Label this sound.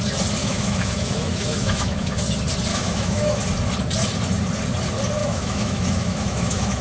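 room noise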